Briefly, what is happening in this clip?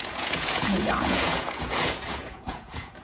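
Crinkly packaging rustling and crackling as a parcel is unwrapped and its contents handled.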